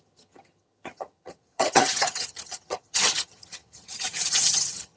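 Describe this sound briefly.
Disposable plastic food glove crinkling and rustling as a hand mixes and presses sticky glutinous rice with seaweed flakes, in irregular soft crackles and taps.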